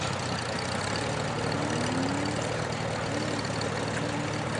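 Car engine running at low revs, a steady low rumble, with a few short rising whines from about two seconds in.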